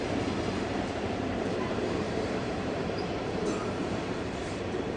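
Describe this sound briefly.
Loaded grain hopper wagons rolling past on the rails.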